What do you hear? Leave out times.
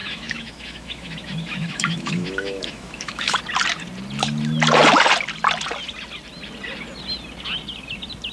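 Shallow water splashing and trickling as lions wade and paw at it.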